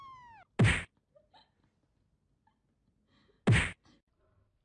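A cat gives one short meow that falls in pitch, followed by two loud, sharp slap-like hits about three seconds apart as the adult cat swats at the kitten.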